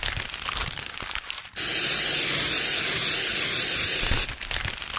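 Crinkling paper, then about two seconds in a loud airbrush spray hiss that lasts about two and a half seconds and cuts off suddenly, followed by more paper crinkling and scratching.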